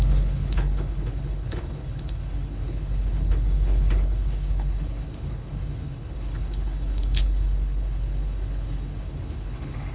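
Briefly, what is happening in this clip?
Hitachi Build-Ace Quality elevator car travelling upward: a steady low rumble and hum, with a few faint clicks.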